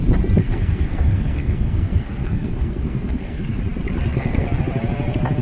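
A fishing boat's engine running steadily, a fast low throb.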